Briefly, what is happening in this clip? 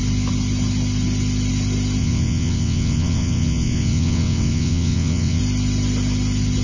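PTFE thread tape being stretched off its reel and wrapped around threaded pipe fittings, giving a fine ratchety clicking over a steady electrical hum.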